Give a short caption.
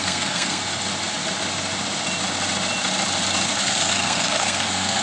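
Kubota DC70Plus rice combine harvester running steadily under load, its diesel engine and machinery working as it cuts and threshes rice, with a steady low pulsing hum.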